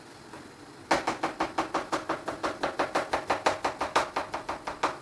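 Knife dicing okra, rapid even chops, about five or six a second, starting about a second in.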